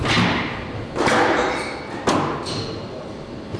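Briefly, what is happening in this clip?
Squash rally.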